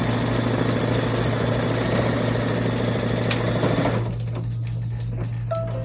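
Embroidery machine stitching at a fast, even pace as it tacks the backing fabric down to the front of the in-the-hoop piece. It stops suddenly about four seconds in, leaving a steady low hum.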